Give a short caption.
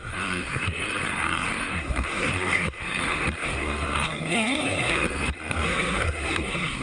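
Motocross dirt bike engine revving hard, its pitch climbing and dropping again and again as the throttle is worked through corners and over jumps, with wind rushing over the helmet-mounted microphone. The sound cuts out sharply for a moment a few times.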